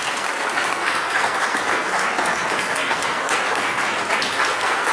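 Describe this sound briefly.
Audience applauding.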